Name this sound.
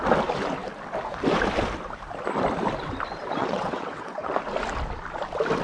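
wading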